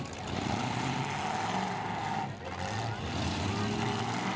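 Demolition-derby pickup truck engines running and revving, shifting in pitch, with a steady higher whine over the first couple of seconds.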